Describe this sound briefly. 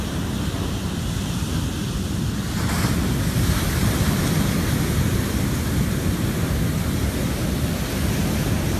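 Ocean surf breaking and washing up a sandy beach, with wind buffeting the microphone.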